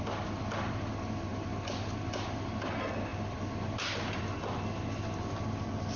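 A steady engine hum runs underneath, with scattered knocks and clicks from pipe and fittings being handled; the sharpest knock comes about four seconds in.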